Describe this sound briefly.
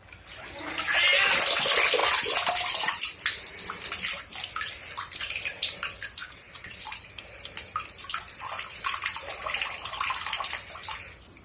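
A thin stream of water from a bathtub tap trickling and splashing onto a cat's head and into the tub.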